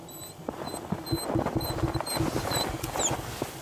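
A small ice-fishing reel being wound by hand, giving a run of quick irregular clicks with short high squeaks, as a fish is reeled up through the ice hole.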